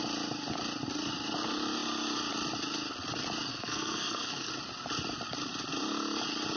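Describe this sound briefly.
A vehicle engine running, swelling and easing off again and again, with scattered clicks and rattles over it.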